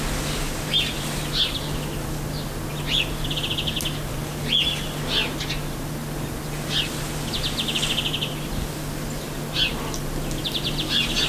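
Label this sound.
songbird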